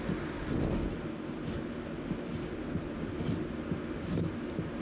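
Steel carving blade shaving a driftwood wand: a series of short scraping strokes, roughly one a second, the loudest about four and a half seconds in.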